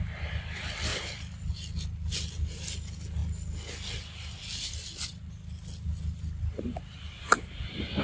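Rustling and scraping over a steady low rumble, followed by a few sharp clicks near the end, one of them much louder than the rest.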